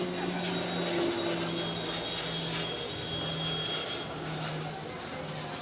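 Busy street ambience: traffic and background chatter of passers-by, with a low hum that breaks off and resumes several times.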